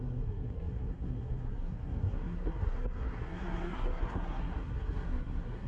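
Steady rumble of a stroller and its ride-on kid board rolling over a concrete sidewalk, with wind on the microphone.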